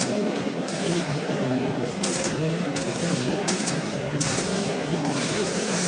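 Water screen releasing patterns of falling drops that splash into its basin, heard as short bursts of hiss about once a second that run into a steadier hiss near the end, over steady hall background noise.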